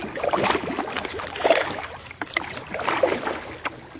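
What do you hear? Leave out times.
Kayak paddle strokes.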